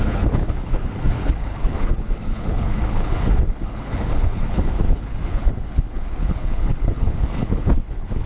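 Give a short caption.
Motorcycle engine running under way, mixed with wind buffeting the microphone on the fuel tank, a continuous rough rumble.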